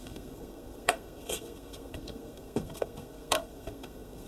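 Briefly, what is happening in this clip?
A handful of faint, sharp clicks and small taps from fingers handling a tiny chip, its pins being bent by hand, over a steady low hum.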